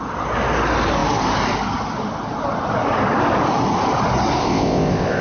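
Road traffic passing on a two-lane country road: a steady rush of tyre and engine noise from a lorry and cars, swelling as they come by. It cuts off suddenly near the end.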